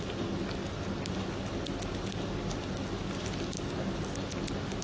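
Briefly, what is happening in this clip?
A hamster cracking and nibbling sunflower seed shells with its teeth: scattered, irregular sharp little clicks over a steady low hum.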